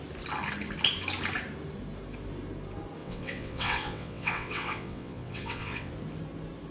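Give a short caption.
Water poured from a steel tumbler into a plastic poly bag, splashing and trickling in uneven spurts with short pauses.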